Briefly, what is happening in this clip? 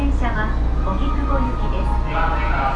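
A woman's voice speaking, with a hollow underground-station echo, over a steady low hum.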